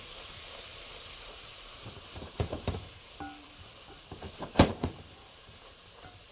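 Onions, carrots and garlic sizzling in a pot over high heat, the sizzle slowly dying down. A wooden spoon stirs and knocks against the pot a few times, hardest about four and a half seconds in.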